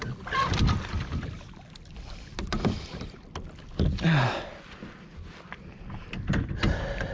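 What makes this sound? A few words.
kayak paddle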